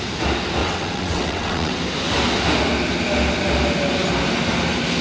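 Sanyo Electric Railway commuter train pulling out of an underground platform: a steady rumble of motors and wheels, with a faint whine about halfway through.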